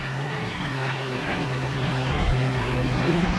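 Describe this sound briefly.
Steady low hum of a motor vehicle's engine running.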